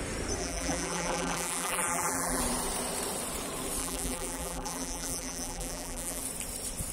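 Water jetting from a hand-pump pressure sprayer's wand and splattering over hands and a dish being rinsed: a steady hiss that swells a little two or two seconds in.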